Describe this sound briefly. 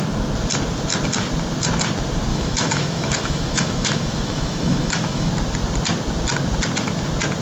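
Pen writing on paper: faint, irregular short taps and scratches.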